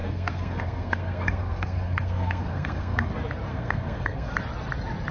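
Running footsteps of a handler jogging a Briard around the show ring: quick, even ticks about three a second that thin out near the end. Under them is a steady low hum that stops about two-thirds of the way in.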